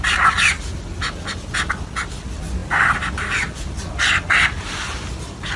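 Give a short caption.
A pen writing by hand on paper: short, irregular scratching strokes with small pauses between them.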